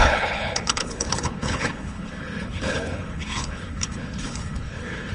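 Scattered metal clicks, knocks and scrapes from hand work on a tractor's parts, with a louder scrape and thump right at the start.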